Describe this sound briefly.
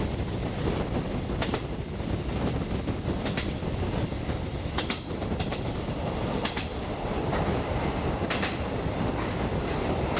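Train running at speed over jointed track, heard from aboard.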